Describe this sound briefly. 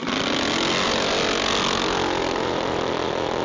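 Mini bike engines running.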